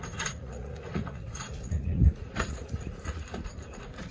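Light metallic clinks and taps of hand tools and hardware against the metal bracket of a truck air-spring kit, with a duller knock about two seconds in.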